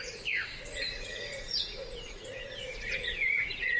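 Dawn chorus: many birds singing at once, with quick falling chirps and trills overlapping one another.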